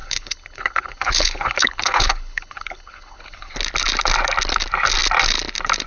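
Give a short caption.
Water sloshing and splashing around a speargun-mounted action camera at the sea surface, in irregular bursts with short quiet gaps.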